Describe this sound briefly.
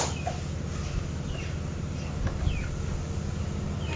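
A few light clicks and knocks of a rubber hose and metal pipe being handled and pushed onto a motor scooter engine, over a steady low hum, with faint bird chirps in between.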